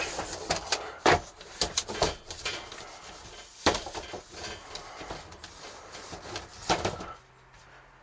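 Irregular knocks, clunks and rattles of interior panels and parts being handled in a truck cab, stopping about seven seconds in.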